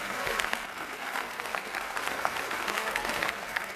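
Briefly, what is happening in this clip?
Opera audience applauding: dense, steady clapping that fills the hall, with a few brief voices shouting over it.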